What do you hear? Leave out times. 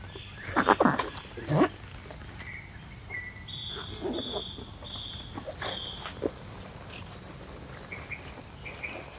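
Insects trilling steadily and high-pitched.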